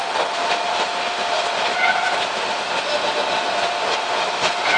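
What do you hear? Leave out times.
Running noise of a Sanseki Railway Hokusei Line 762 mm narrow-gauge electric train heard from the cab.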